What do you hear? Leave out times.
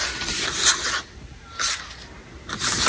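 Paper rustling and sliding as the pages and inserts of a thick handmade junk journal are turned and handled.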